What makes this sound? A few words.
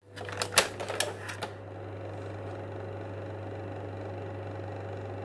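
clicks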